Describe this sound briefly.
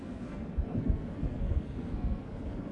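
Sea water washing around a sailing boat, with wind buffeting the microphone: a steady deep rush that swells and eases irregularly.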